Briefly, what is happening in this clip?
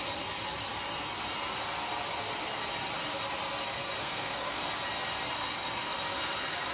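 Vertical band sawmill blade cutting lengthwise through an old coconut-palm (glugu) beam, a steady rasping whine.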